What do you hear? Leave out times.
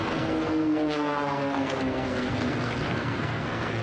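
Piston engines and propellers of three aerobatic biplanes flying past in formation: a loud, steady drone whose pitch falls slowly as they go by.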